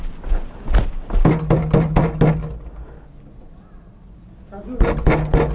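A man coughing in two fits of sharp, voiced coughs, the first about a half to two and a half seconds in and the second near the end.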